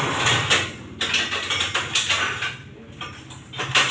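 Gym cable machine being adjusted by hand: irregular metallic clanks and rattles from the pulley carriage and its fittings on the steel column, in several bursts.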